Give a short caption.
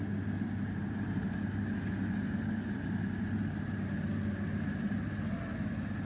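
Diesel engines of an asphalt paver and the tipper truck feeding it running steadily: a low, even engine drone with a thin steady whine above it.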